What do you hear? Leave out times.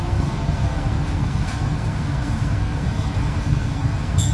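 Canada Line SkyTrain running on its guideway with a steady low rumble, its electric drive whining in tones that slide down in pitch as the train slows into the station.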